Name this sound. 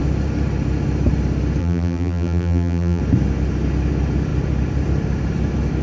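outboard motor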